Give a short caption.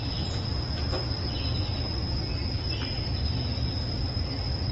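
Insects trilling steadily at one high pitch, with faint scattered bird chirps and a low rumble underneath.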